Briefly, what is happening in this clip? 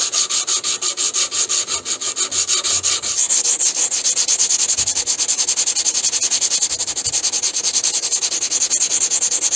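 Hand file rasping back and forth across the steel blade of an old pocket knife in fast, steady strokes, filing down the corroded surface.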